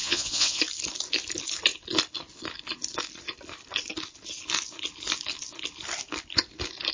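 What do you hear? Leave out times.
Close-miked chewing and crunching of spicy stir-fried cuttlefish with bean sprouts wrapped in roasted seaweed, with wet mouth clicks.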